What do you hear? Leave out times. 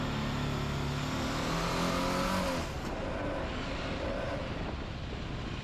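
BMW G 310 GS motorcycle's single-cylinder engine running on the road.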